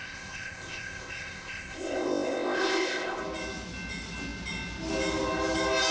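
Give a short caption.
Grade-crossing warning bells ringing as a diesel locomotive approaches, blowing its horn in the crossing pattern: long, long, short, long, over a building engine rumble.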